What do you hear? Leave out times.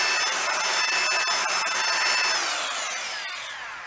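Handheld belt sander with a fine-grit belt running over a wooden snare drum shell.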